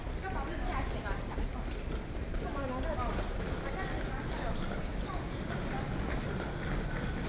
Taipei, Taiwan - Walking in the MRT stations
Songshan District, MRT Songshan Airport Station, 松山機場